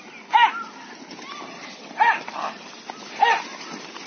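Three short, loud shouts of "Ah!", each rising and falling in pitch and coming about one to one and a half seconds apart: men calling to drive a yoked pair of bulls at a run.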